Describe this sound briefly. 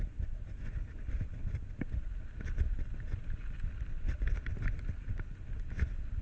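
Wind rushing over a cyclist's camera microphone while riding, a steady low rumble with frequent small clicks and rattles from the bike and road.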